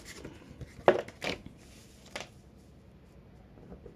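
Clear plastic pattern-making rulers being handled and set down on a sheet of pattern paper: a few short clacks and paper rustles, the sharpest about a second in.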